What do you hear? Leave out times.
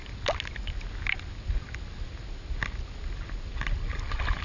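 Water sloshing and splashing close to a vest-mounted GoPro Hero2 in its housing as a retriever swims, with a steady low rumble and many sharp splashes from its paddling.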